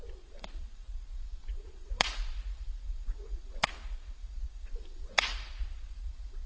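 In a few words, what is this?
whip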